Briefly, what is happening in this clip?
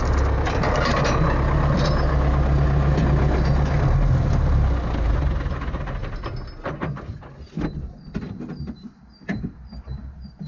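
Tractor diesel engine running under load while towing a ring roller across a field.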